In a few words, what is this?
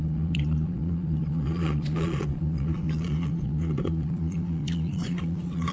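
ice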